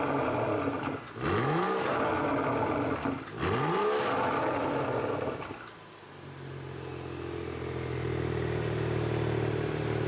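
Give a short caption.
BMW 435i's N55 turbocharged straight-six, breathing through an Akrapovic Evolution exhaust and HJS downpipe, being revved while standing.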